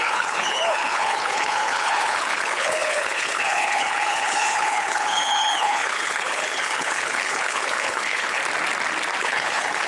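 Large crowd applauding steadily, with a few voices calling out over the clapping in the first half.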